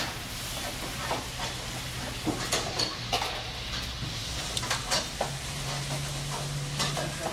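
Light, irregular taps and clicks as green chillies are dropped and handled among roasted chicken pieces in a large aluminium pot, over a steady low hum.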